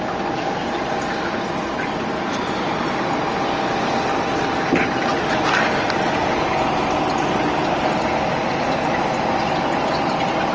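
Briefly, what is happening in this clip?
Aquarium filter running: water trickles and pours steadily back into the tank over a faint steady hum.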